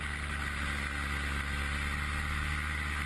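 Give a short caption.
Paramotor engine and propeller running steadily in flight.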